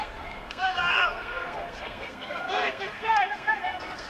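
Several short shouted calls from players and coaches, one about every second, none of them clear words.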